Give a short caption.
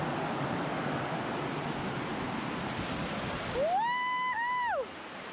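Steady rush of water pouring over a broad rock slide of a waterfall, with children's drawn-out shouts and whoops rising and falling several times.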